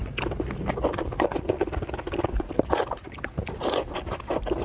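Close-up mouth sounds of eating raw shrimp in sauce: wet chewing, sucking and lip-smacking in a dense run of irregular wet clicks.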